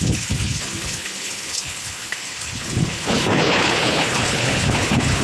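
Heavy monsoon rain pouring in a thunderstorm with strong wind, low rumbles surging under the hiss of the rain. It grows louder about two-thirds of the way through.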